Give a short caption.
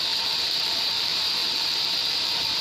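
Band sawmill cutting through a mahogany cant: a loud, steady sawing noise with a constant high hiss and a faint steady tone, unbroken throughout.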